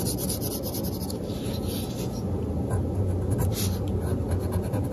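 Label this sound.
pencil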